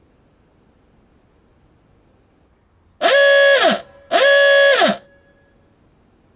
Sound effects > Vehicles
1933 Austin 10 Clifton Roadster horn, recorded on a Rode iXY at a vintage car display in New Zealand